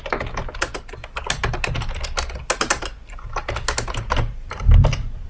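Typing on a computer keyboard: a quick run of keystroke clicks, then a single dull, heavier thump about five seconds in.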